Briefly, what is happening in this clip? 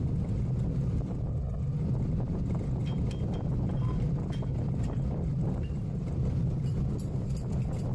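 A machine running with a steady low drone, with a few faint light clicks over it.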